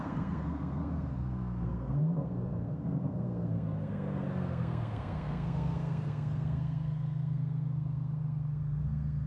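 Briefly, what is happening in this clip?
Ferrari Enzo's V12 engine running at low revs.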